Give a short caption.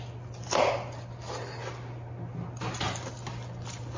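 Knife cutting through a rack of smoked ribs on a plastic cutting board.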